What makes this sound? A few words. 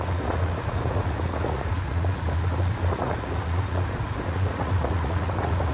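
car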